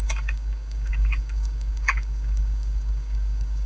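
Computer keyboard keys clicking in short, irregular strokes as a search is typed and edited, over a steady low hum.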